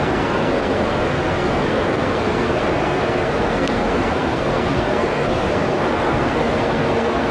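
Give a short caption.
Steady roar of jet aircraft engines at an airport.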